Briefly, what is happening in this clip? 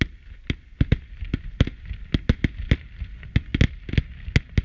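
Professional fireworks display.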